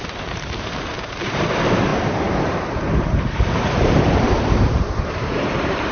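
Surf washing onto a beach, swelling and ebbing every couple of seconds, with wind rumbling on the microphone.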